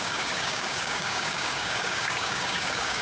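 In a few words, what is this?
noise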